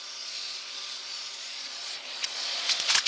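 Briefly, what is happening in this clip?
Vacuum cleaner with a crevice tool sucking up a pile of sand, buttons, sequins and coins from a rug. Irregular crackling and rattling as grit and small hard pieces hit and pass through the nozzle, over the motor's steady hum and rushing air.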